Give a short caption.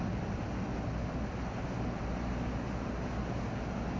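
A cruise boat under way: its engine runs with a steady low hum while the wake churns and water rushes behind the stern.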